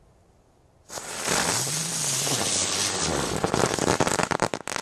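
Crackle-effect firecracker going off: about a second in, a sudden burst of dense, loud crackling that lasts some three seconds, thinning into separate sharp pops near the end, with no single bang.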